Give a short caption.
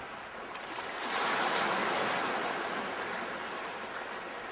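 Ocean waves breaking.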